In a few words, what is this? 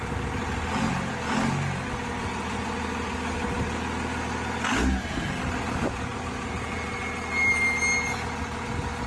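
truck engine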